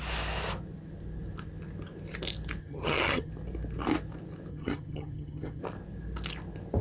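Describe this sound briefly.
Close-miked chewing and mouth sounds of a person eating a forkful of creamy chicken alfredo pasta: irregular wet smacks, clicks and crunches.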